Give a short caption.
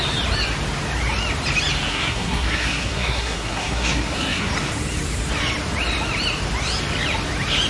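Birds chirping and calling in many short notes.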